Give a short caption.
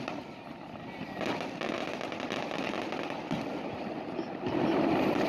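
Fireworks display: aerial shells bursting one after another, with many sharp bangs, some close together, and longer rumbling booms in between.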